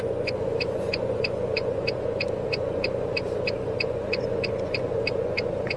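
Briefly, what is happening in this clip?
Steady rush of a distant waterfall after rain.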